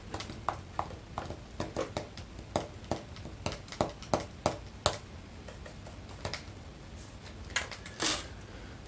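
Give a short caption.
Fingers tapping and fretting on the neck of an electric bass guitar that has no strings, giving a stream of dry, irregular clicks and taps instead of notes.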